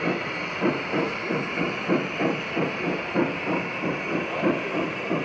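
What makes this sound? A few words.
model steam locomotive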